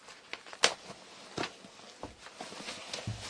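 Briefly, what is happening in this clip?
Clothing rustling and scattered knocks and bumps as a person shifts and squeezes into a cramped space.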